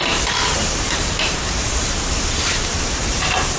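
A few faint, irregular clicks and taps over a low room hum: a paintbrush tapping and scraping against the canvas and the oil-paint palette.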